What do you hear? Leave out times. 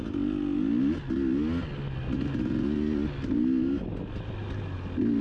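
GasGas EX250 two-stroke dirt bike engine revving in repeated bursts.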